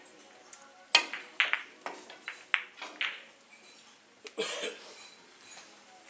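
Three-cushion billiard shots. A sharp cue strike is followed by a quick run of clicks as the balls hit each other and the cushions, over about two seconds. A second, shorter cluster of clicks comes near four and a half seconds in.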